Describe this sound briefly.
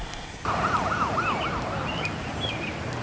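An emergency-vehicle siren in its fast yelp.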